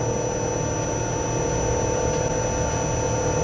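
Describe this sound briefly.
CNC wood lathe running: the spindle spins a wooden cup blank while a boring tool cuts out its inside, a steady machine hum and whine with the hiss of the cut.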